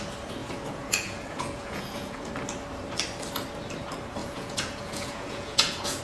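Irregular small clicks and crackles of a cooked shrimp's shell being peeled apart by hand, over a faint steady hum.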